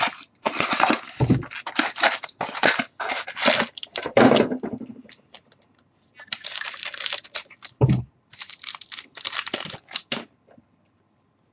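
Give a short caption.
Foil wrapper of a football trading-card pack tearing and crinkling in irregular bursts as the pack is opened and the cards are handled, in two spells separated by a short pause.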